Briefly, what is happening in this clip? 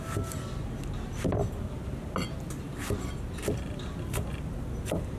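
Kitchen knife cutting tomatoes into wedges on a wooden chopping block: irregular knocks as the blade goes through and strikes the wood, about ten in all.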